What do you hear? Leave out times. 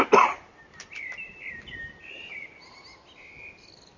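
Pre-charged pneumatic air rifles firing.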